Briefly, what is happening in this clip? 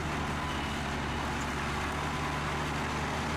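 Heavy diesel construction machinery running.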